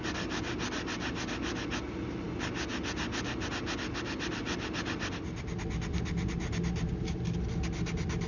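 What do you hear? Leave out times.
Old finish being stripped from a small wooden awl handle.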